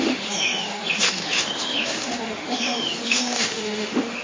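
Scissors snipping through a catla fish head's bones, a few sharp clicks about a second in and again past the three-second mark, with birds chirping in short falling notes throughout.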